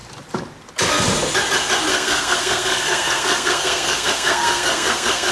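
Starter motor cranking the Citroen C3 Aircross's 1.2-litre three-cylinder petrol engine quickly and evenly for about five seconds without it firing, after a few light clicks. The owner suspects an immobiliser fault is stopping it from starting.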